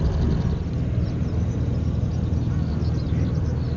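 Steady low drone of the airship's propeller engines as it climbs away after take-off.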